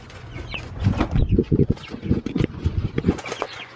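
Young chicks peeping with short falling chirps. From about a second in, a string of sharp knocks and low thumps runs under the peeping.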